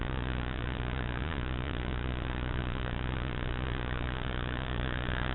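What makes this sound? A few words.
river rapids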